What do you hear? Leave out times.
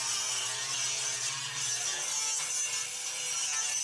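Electric angle grinder (disc sander) worked over the welded steel floor plate of a truck bed, smoothing the weld seams before painting.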